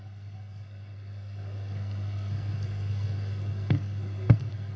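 Steady low electrical hum from a sound system with faint hall noise, broken by two sharp knocks a little over halfway in, the second one louder.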